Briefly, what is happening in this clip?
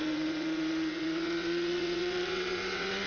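Honda CBR600RR inline-four engine at high revs, heard onboard over wind rush.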